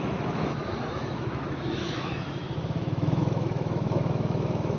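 Motorcycle engine running steadily as the bike rides along, a little louder from about three seconds in.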